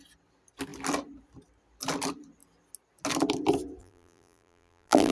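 Miniature plastic toy kitchen pieces clattering and knocking together as they are picked up and handled, in four short bursts about a second apart.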